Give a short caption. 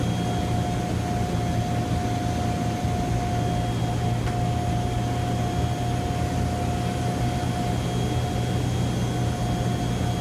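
Boeing B-29 Superfortress's four Wright R-3350 radial engines and propellers droning steadily, heard inside the nose cabin on the landing approach, with a steady higher whine over the low drone.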